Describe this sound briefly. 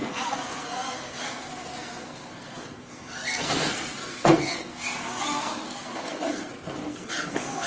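A radio-controlled monster truck's motor whining, rising and falling as it is throttled, broken by several sharp thuds and clatters as the truck lands jumps and flips on the carpeted track.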